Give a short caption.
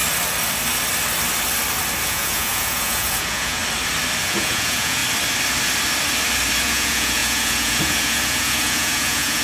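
Large sawmill band saw running, its blade ripping lengthwise through a log, a steady hissing noise throughout.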